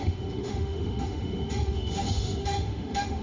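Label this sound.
tram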